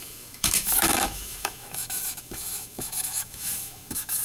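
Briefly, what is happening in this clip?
A marker writing on paper in many short, irregular strokes.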